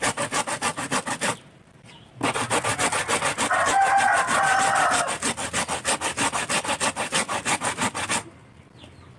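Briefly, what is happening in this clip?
Cassava being grated by hand on a metal grater.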